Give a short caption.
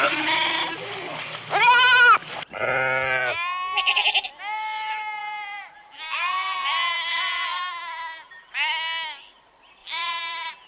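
A sequence of farm animal calls.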